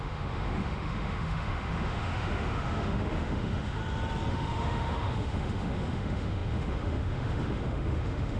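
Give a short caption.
Yamaha XSR900's inline three-cylinder engine running under way, its pitch climbing and dropping repeatedly as the bike accelerates and eases off, over a steady low rumble of wind and road.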